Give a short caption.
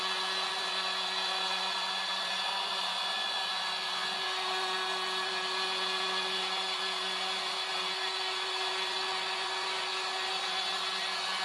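CNC router spindle motor whining steadily as a small end mill cuts a clock gear out of a wooden sheet.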